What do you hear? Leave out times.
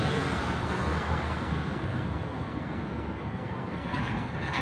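Highway traffic, steady noise of cars and trucks driving past.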